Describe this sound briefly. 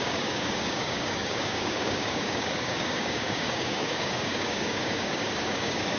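Rushing water of a rocky mountain stream: a small waterfall and cascades pouring over stones in a steady rush.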